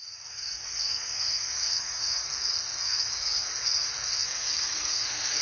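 Crickets chirping in a steady high trill, evenly pulsed about three times a second.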